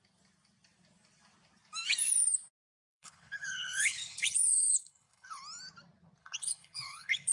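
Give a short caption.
Young macaque calling.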